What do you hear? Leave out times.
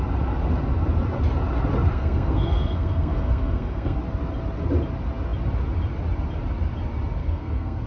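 Electric commuter train running along the line, heard from inside its front cab: a steady low rumble of wheels on rail.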